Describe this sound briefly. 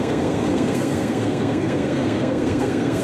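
Cars of a mixed freight train rolling steadily past: loud, even running noise of steel wheels on rail, with brief high squeaks now and then.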